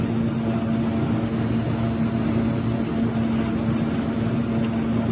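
Steady drone of factory machinery running, with a constant low hum and a thin high whine above it.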